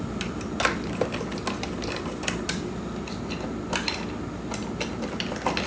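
Scattered light clicks and knocks of plastic as hands work a Roomba 700-series drive wheel module loose from the robot's housing, the sharpest click at the very start.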